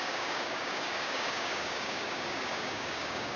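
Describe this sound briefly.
Steady loud rush of heavy rain and tyre spray on a waterlogged road, heard inside a moving Hino Selega HD coach, with a faint steady engine hum underneath.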